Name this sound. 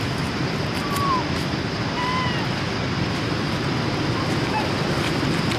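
animal call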